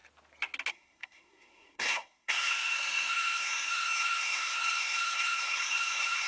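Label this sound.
power tool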